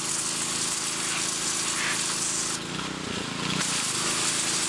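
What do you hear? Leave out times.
High-pressure washer jet hissing steadily as it blasts algae and grime off a crinoid limestone slab, with a steady hum from the machine underneath.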